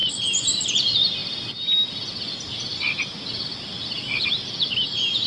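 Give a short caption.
Night-time frog chorus: many short calls repeating over a steady high-pitched trill, with a few higher falling calls now and then.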